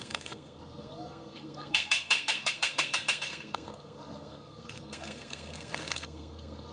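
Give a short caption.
Stick (electric arc) welder's arc crackling and hissing in short bursts as steel bars are tack-welded to an angle-iron window grille frame.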